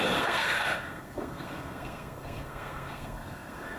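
A man's voice trailing off in the first second, then quiet outdoor background with a faint steady low hum.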